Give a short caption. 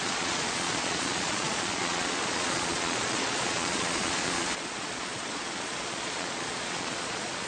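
Lisbon Falls waterfall rushing.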